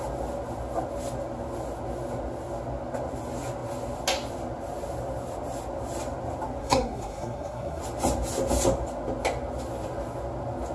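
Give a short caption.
A cloth rubbing over a hard black piece of furniture as gloved hands wipe it clean, over a steady background hum. Occasional sharp knocks as the piece is handled and turned.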